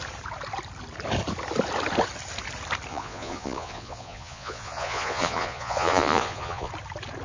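Thick muddy water sloshing and squelching as a person gropes through a shallow mud pool with arms and hands, in irregular splashes, with louder bursts about two seconds in and again between five and six and a half seconds.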